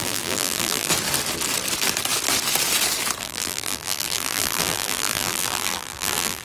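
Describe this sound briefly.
Clear plastic packaging bag crinkling and crackling as hands pull a transparent chest bag out of it, dense with sharp crackles.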